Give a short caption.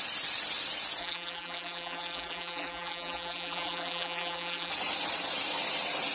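Broom-handle making machine running, its motor-driven cutter head shaving a wooden stick as the feed rollers push it through.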